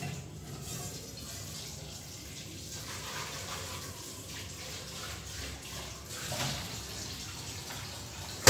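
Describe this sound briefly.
Washing dishes by hand at a kitchen sink: a steady rush of running water.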